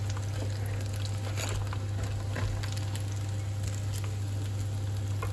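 Breaded chicken drumsticks frying in hot oil in a pan: a steady sizzle with occasional sharp clicks and crackles.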